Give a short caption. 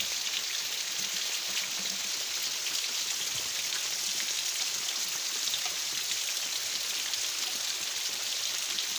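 Steady rain falling on tree leaves and a tiled roof, with water running off the roof edge: an even hiss with scattered patter of drops.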